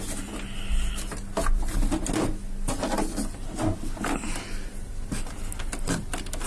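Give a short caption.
Plastic clicks and knocks from the housing of an HP Smart Tank 515 inkjet printer as it is lifted open and handled.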